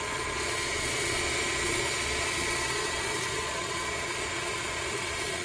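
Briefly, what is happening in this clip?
Belt-driven spindle of a CNC-converted Grizzly G0704 benchtop mill running steadily at speed: an even machine whine with several held tones.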